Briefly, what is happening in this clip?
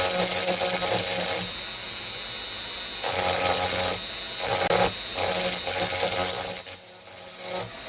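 A drill engraving handpiece's spinning point grinding into an optical crystal perfume bottle.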